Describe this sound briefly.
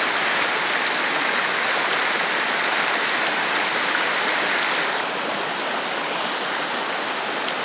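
Mountain stream rushing steadily over rocks through shallow riffles.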